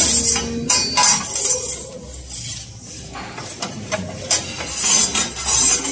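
Long-handled metal pizza peel scraping and clinking on the stone floor of a wood-fired brick oven, in several strokes with a few sharp clicks, as the pizza is turned.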